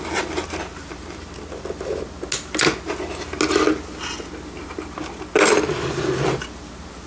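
A few light clicks and snips from scissors cutting thread, then a sharper knock about five and a half seconds in followed by about a second of rustling cloth.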